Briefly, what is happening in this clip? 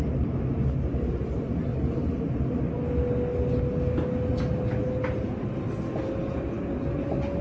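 An Alstom Citadis tram running, heard from inside the passenger car. There is a steady rumble from the wheels on the rails, and a traction-motor whine rises slowly in pitch as the tram gathers speed.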